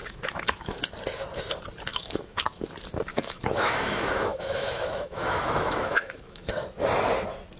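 Close-up eating sounds: wet chewing with many small mouth clicks, then from about three and a half seconds in longer wet, noisy stretches as the saucy rice is stirred and spooned into the mouth.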